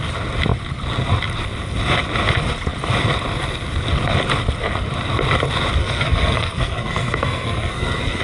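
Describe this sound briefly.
Kayak being paddled on choppy sea water: a double-bladed paddle dips and splashes with each stroke, with many small splashes and drips, over steady wind rumble on the microphone.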